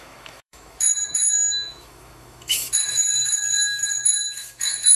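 Aerosol can of clear coat being shaken, its mixing ball rattling and ringing the metal can. It comes in two spells, a short one about a second in and a longer one from about three seconds on.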